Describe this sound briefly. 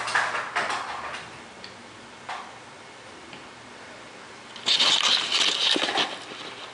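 Camera handling noise in a small room.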